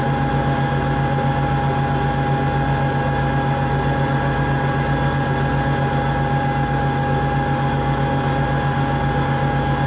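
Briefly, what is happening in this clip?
Old JKM flow bench's belt-driven blower spinning up after being switched on.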